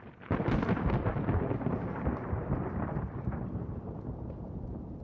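A loud rumbling crash: it swells in, hits hardest about half a second in with a burst of crackle, then rolls on and slowly dies away over several seconds.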